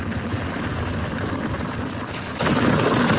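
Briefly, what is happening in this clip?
Commencal Meta TR mountain bike rolling fast down a dirt singletrack: steady wind rush on the helmet-camera microphone mixed with tyre noise on dirt and the bike's rattle.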